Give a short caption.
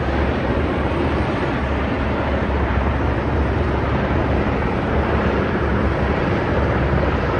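Firefighting aircraft droning overhead.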